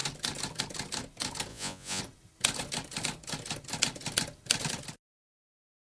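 Mechanical typewriter keys typing rapidly in a quick run of clacks, with a brief lull about halfway followed by one sharper clack. The typing then resumes and stops abruptly a little after four and a half seconds in.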